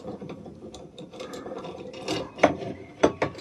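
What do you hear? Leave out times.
Steel G-clamps being fitted to a pillar drill's cast-iron table to hold a machine vice.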